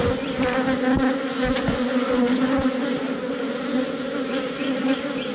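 Honeybees buzzing in a steady hum over the open frames of a hive. A couple of faint knocks as the wooden frames and hive tool are handled.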